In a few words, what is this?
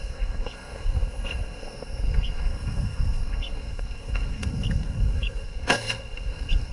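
crack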